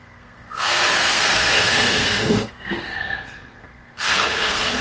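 Breath blown through a turkey baster, pushing wet acrylic paint outward across a canvas to form flower petals. It comes as two long puffs of air, each about two seconds, with a short pause between them.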